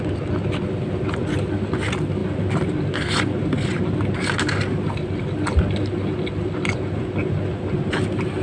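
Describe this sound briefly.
Close-up chewing and biting of nasi lemak with fried cow lung, with a spoon scraping and tapping against the paper and banana-leaf wrapping.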